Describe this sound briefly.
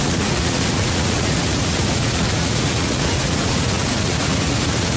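Steady, even hiss of room and recording noise.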